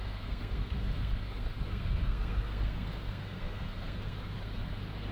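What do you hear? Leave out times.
Steady low background rumble with a constant electrical hum and no distinct events.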